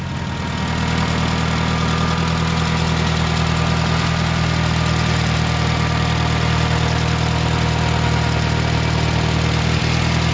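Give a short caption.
1951 Case V series tractor's four-cylinder engine running steadily.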